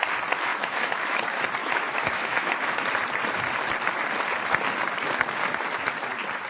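Crowd applauding, many hands clapping together, fading away near the end.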